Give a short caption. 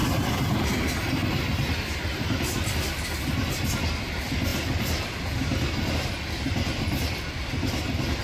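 An EP20 electric locomotive and its passenger coaches pass close by at speed, the wheels clattering over the rail joints in a repeating rhythm.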